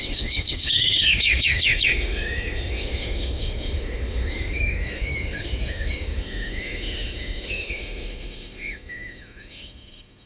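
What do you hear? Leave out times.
Songbirds singing, several at once, with rapid trills and runs of repeated high notes, louder in two stretches.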